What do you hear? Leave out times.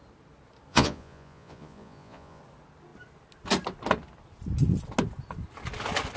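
Truck storage compartment being opened and rummaged through.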